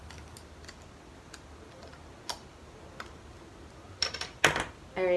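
Metal bottle opener clicking against the crown cap of a glass beer bottle a few times, then a cluster of louder sharp snaps about four seconds in as the cap is pried off. A brief vocal sound follows just after.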